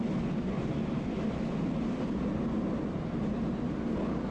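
Steady running noise of a JR West 221 series electric train heard from inside the car, a low rumble of wheels on rail at speed. An oncoming train passes close alongside near the start.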